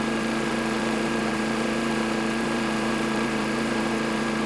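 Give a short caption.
Toro Recycler lawn mower's single-cylinder engine running steadily at a fixed throttle with its governor disconnected, at about 3,360 RPM, with a few abrupt jumps in pitch where takes are spliced together.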